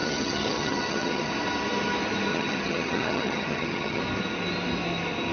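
Mumbai suburban electric multiple-unit train (Central Railway, ICF-built) running past the platform: steady rumble of wheels on rail with a steady high hum over it.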